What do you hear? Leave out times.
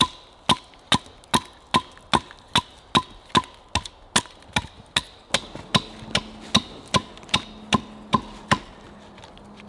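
Hatchets striking wood.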